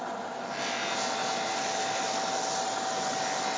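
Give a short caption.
Scheppach BD9000 belt and disc sander grinding a metal tab held in locking pliers against its sanding disc.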